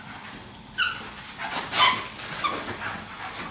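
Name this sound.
dogs playing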